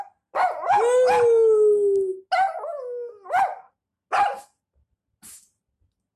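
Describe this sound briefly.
Small chihuahua dog barking at play in short high yips.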